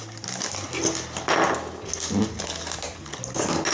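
Small plastic parts bag crinkling in the hands in several rustling strokes, loudest about one and a half seconds in, as screws and metal standoff columns are tipped out. Light clicks of the small metal parts landing on the wooden table come near the end.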